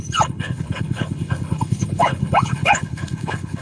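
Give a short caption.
Dogs whining and yipping in short, bending cries, many in quick succession, as they dig for rats. Underneath runs a steady, rapidly pulsing low engine drone.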